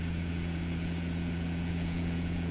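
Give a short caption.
Turboprop airliner's engine and propeller droning steadily, heard inside the passenger cabin on approach.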